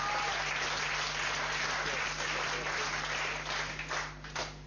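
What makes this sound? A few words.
applause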